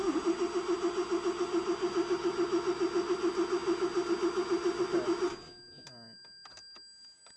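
Starter cranking the 1985 Mazda RX-7 GSL-SE's 13B rotary engine for about five and a half seconds with a fast, even pulsing beat. The engine does not catch, and the cranking cuts off abruptly.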